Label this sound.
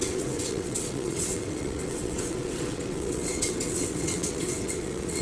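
branches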